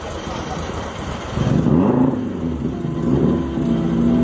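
A car engine revs up about one and a half seconds in, falls back, and then holds a steady note.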